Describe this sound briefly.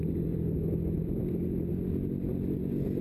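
250 cc motocross bike engine at full riding pace, revving up and dropping back again and again through the gears, with wind and rumble on a helmet-mounted microphone.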